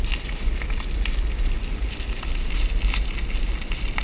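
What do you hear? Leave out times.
Cannondale bicycle rolling along a leaf-strewn dirt trail: tyre noise with scattered clicks and rattles from the bike, over a steady low wind rumble on the camera microphone.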